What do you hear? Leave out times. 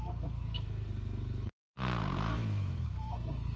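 Enduro dirt bike engine revving hard on a steep bank climb.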